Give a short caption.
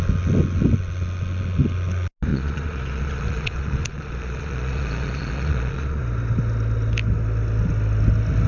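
Case IH 1056 XL tractor's six-cylinder diesel engine running steadily while it pulls a four-furrow plough.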